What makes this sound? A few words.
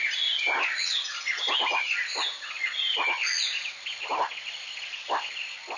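animal calls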